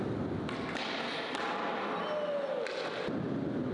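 Skateboard wheels rolling across a concrete floor in a steady rumble, with a few sharp knocks along the way.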